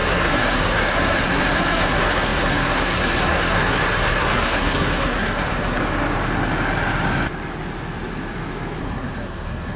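Onboard RV generator running steadily under the load of two air conditioners, a steady hum with its compartment side panel rattling. The sound drops suddenly about seven seconds in.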